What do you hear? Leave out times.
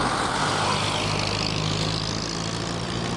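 Street traffic.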